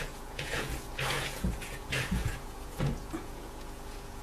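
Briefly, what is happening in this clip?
Hands kneading a soft pizza dough in a bowl: irregular slaps, thumps and squelches as the dough is pressed, folded and knocked against the bowl, over a steady low hum.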